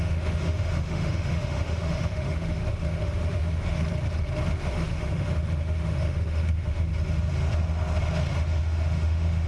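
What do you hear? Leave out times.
Kitfox light aircraft's engine and propeller running steadily in flight, with wind rushing over the camera mounted outside under the wing.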